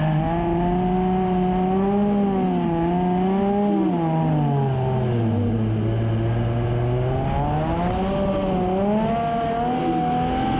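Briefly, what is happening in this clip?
Drift car's engine heard from on board, revving hard with its pitch climbing and dropping again and again as the throttle is worked through the slides.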